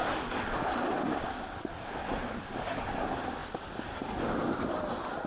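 Wind buffeting the microphone during a fast downhill run, with the steady hiss and scrape of sliding over packed snow and a few short knocks.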